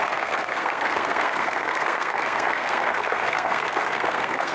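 A crowd applauding, steady dense clapping.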